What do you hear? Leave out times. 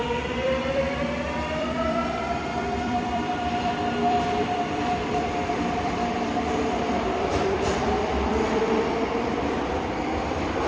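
Mitsubishi GTO-VVVF inverter train pulling out of an underground station.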